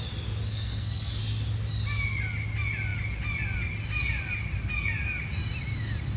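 Birds calling nearby, a run of short repeated calls about one every three-quarters of a second, busiest from about one and a half seconds in.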